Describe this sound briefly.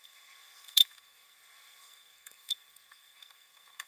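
Metal C-clamps being handled and screwed down over wooden cauls: scattered sharp clicks, clinks and knocks of metal on metal and wood, with a few short stretches of rustling and scraping.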